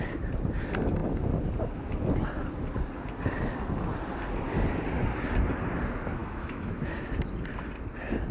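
Wind buffeting the microphone of a handlebar-mounted camera on a moving bicycle: a loud, unsteady low rumble, with a few light clicks.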